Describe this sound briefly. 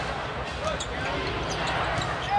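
A basketball being dribbled on a hardwood court over the steady murmur of an arena crowd.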